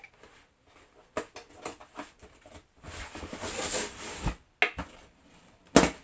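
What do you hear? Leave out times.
Scissors cutting packing tape on a cardboard box, with scattered clicks and knocks and two longer stretches of scraping cardboard as the box is turned and handled.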